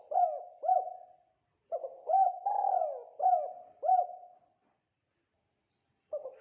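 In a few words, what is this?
dove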